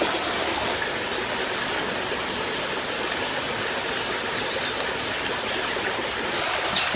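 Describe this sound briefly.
Steady rushing of a stream flowing over rocks, with a few sharp clicks.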